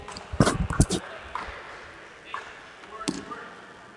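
Dodgeballs bouncing on and striking the hardwood gym floor: a quick cluster of sharp hits around a second in and another a little past three seconds, ringing in a large hall.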